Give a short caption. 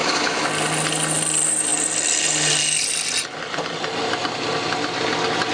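Drill press running, its bit cutting through a metal battery clamp strap held against a wooden jig.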